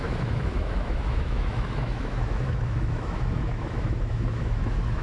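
Steady road and engine noise inside a moving vehicle's cabin at highway speed, mostly a deep, even rumble.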